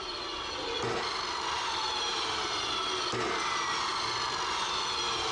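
Hercules abrasive chop saw switched on and running free with its blade clear of the work: the motor starts abruptly and runs with a loud steady whine. Two sharp knocks come about half a second in and again a few seconds later.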